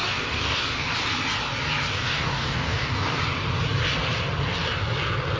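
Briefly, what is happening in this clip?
White Knight carrier aircraft's twin jet engines running loud and steady as it moves along the runway.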